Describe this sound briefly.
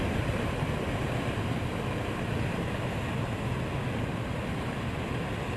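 Water gushing from the Boeing 747 Supertanker's belly tank outlets and splashing onto the tarmac.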